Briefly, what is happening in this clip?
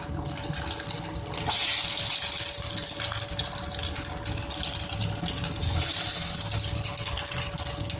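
Egg-coated koftas deep-frying in hot oil in a wok, a dense sizzle of fine crackles.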